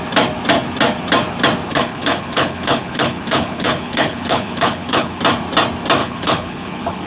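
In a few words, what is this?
hydraulic breaker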